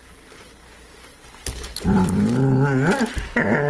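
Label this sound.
dog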